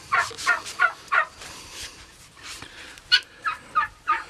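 Guinea fowl calling: a quick run of about five repeated calls, roughly three a second, then a second run of calls from about three seconds in.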